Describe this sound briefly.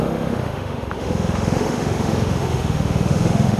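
Small gas go-kart engine in a swapped Power Wheels Mustang, revving and running under load, its pitch rising and falling repeatedly as the throttle is worked.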